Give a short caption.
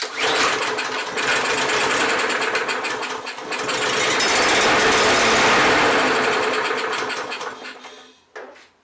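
Briggs & Stratton lawn mower engine pull-started again and again: a few light clicks of handling.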